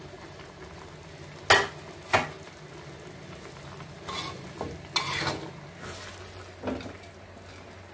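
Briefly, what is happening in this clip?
Chilli spice paste sizzling in a hot metal wok while a metal spatula stirs and scrapes through it.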